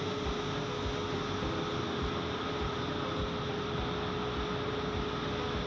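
Steady mechanical drone with a constant hum inside a ro-ro ferry's enclosed vehicle deck, from the deck's machinery and the engine of a loaded truck rolling slowly off.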